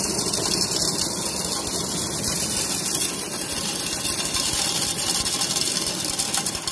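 Axial SMT10 Grave Digger RC monster truck pulling a sled weighted to 17 pounds over gravel: tires spinning and throwing gravel while the sled's skid scrapes along. It makes a loud, steady gritty hiss that cuts off suddenly near the end.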